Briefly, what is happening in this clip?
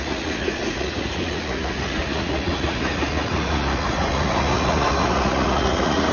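Freight train cars rolling past close by: covered hoppers, open-top hoppers, a centerbeam flatcar and tank cars. Their steel wheels make a steady loud rumble, with clattering as the wheels cross the rail joints.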